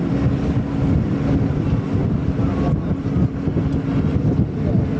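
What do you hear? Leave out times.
Interior of a moving bus at road speed: steady engine hum and road rumble, with wind noise across the microphone.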